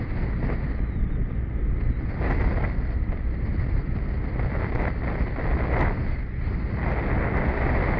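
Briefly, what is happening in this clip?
Wind rushing over the microphone of a moving Royal Enfield motorcycle, over the steady running of its single-cylinder engine.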